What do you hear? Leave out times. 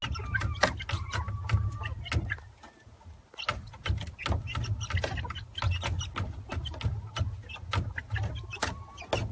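Young chickens clucking and peeping, many short calls overlapping, over a steady low rumble with frequent small clicks.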